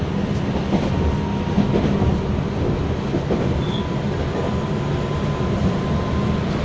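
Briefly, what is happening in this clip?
Tokyo Metro 9000 series electric train running at speed, heard from inside the car: a steady rumble of the wheels on the rails with a faint steady whine.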